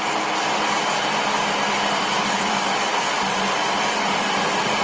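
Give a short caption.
A steady mechanical hum and hiss, like a running fan.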